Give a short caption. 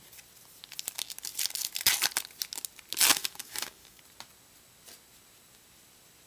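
Sealed trading-card pack wrapper being torn open and crinkled in the hands.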